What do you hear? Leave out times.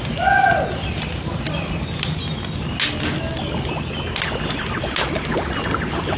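Open wood fire crackling under a boiling pot.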